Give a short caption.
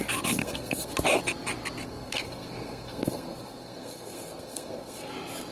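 Handling noise.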